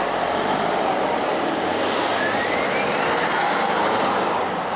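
Motorcade traffic passing: a coach and other road vehicles driving by, a steady rush of engine and tyre noise that swells about three and a half seconds in.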